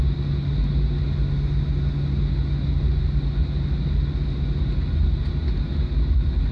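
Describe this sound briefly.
Cabin noise of a Boeing 737-800 taxiing, heard from a window seat beside the wing: its CFM56-7B engines at idle under a steady low rumble, with a steady hum and a thin high whine.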